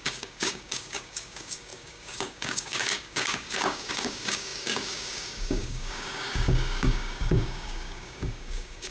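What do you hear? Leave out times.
A deck of tarot cards being shuffled by hand, a long run of quick papery clicks and flaps.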